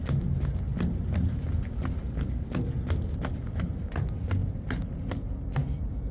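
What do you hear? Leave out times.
Footsteps on a concrete walkway.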